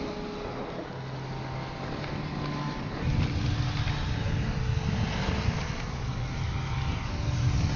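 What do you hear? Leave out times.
Skis scraping over snow while skiing downhill, with wind rushing over the action-camera microphone.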